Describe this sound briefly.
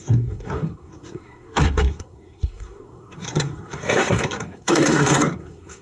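Bundled insulated copper wire and a plastic bag being handled.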